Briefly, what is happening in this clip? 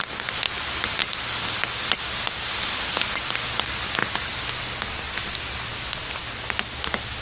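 Seaweed steaming and sizzling on fire-heated rocks over a pile of seafood.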